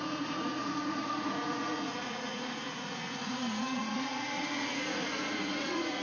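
Several radio-controlled race boats' small two-stroke engines running together on the water. Their pitches hold steady or waver up and down as the boats circle during mill time before the start.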